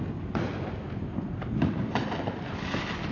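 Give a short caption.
Many private consumer fireworks going off at once, near and far.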